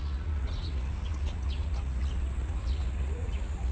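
Outdoor ambience: small birds chirping in short high notes scattered throughout, over a steady low rumble and a steady high-pitched hiss.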